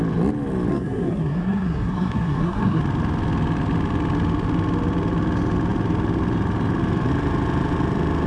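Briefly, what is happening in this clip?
Motorcycle engine running at low speed, heard from on board in a large pack of other motorcycles.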